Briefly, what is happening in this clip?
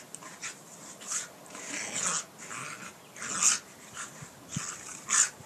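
An American Mastiff and a Mini Australian Shepherd play-wrestling, heard as irregular short breathy huffs and scuffling noises.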